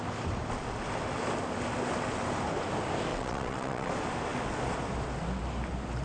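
Motorboat engines humming over rushing waves, with wind buffeting the microphone; an engine note grows stronger and rises in pitch over the last couple of seconds.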